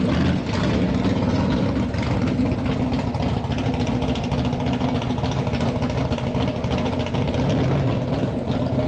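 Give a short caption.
Car engines running steadily at low revs, close by.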